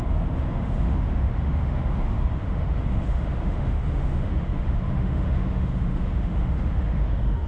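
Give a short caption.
Volvo FM4 truck on the move: a steady low engine and road rumble with a faint, even whine above it.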